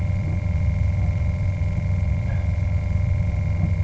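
A steady low engine-like drone with a constant thin high whine over it, unchanging throughout.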